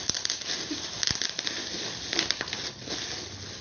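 Plastic bubble wrap twisted and squeezed by hand: steady crinkling of the plastic with scattered sharp pops as bubbles burst.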